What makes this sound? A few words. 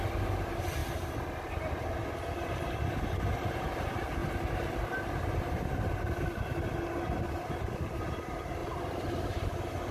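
tractor engine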